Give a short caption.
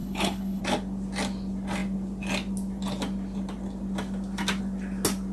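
Skillet of pork chops cooking in sauce.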